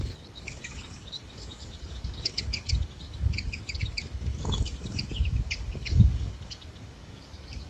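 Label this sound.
songbird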